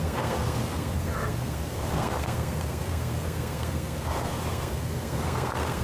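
The autofocus motor of a Nikkor Z 85mm f/1.2 S lens, very quiet, whirring faintly a few times as it drives the lens's large, heavy glass elements through focus. It sits over an amplified hiss of room noise.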